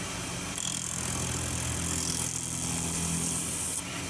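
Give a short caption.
CNC metal spinning lathe running with a steady low hum, broken by two loud stretches of hissing, grinding noise that cut off abruptly.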